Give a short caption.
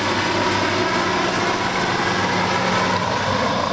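Allett Liberty cylinder mower's engine running steadily.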